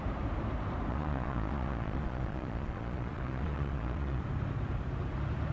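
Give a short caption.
Road traffic through a camcorder's built-in microphone: a steady rumble and hiss of passing cars.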